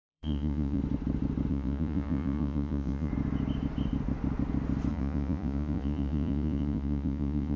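Sport motorcycle engine idling steadily, an even exhaust note with no revving, starting about half a second in after a brief silence.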